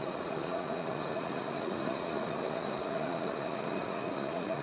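Alstom Citadis light-rail tram passing at close range on street track, a steady rolling rumble with a continuous high whine over it.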